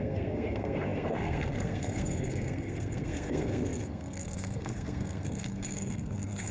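Handling noise from a baitcasting rod and reel while a hooked bass is reeled in and swung up onto a grass bank: a steady low rustle with a few soft knocks.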